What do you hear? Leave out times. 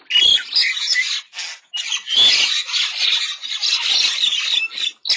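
A mixed flock of birds squawking and chattering loudly at one another while they squabble over food.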